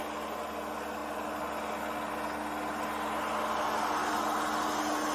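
Backhoe loader's diesel engine running steadily up close, a constant hum at two pitches under a dense mechanical noise that grows slightly louder near the end.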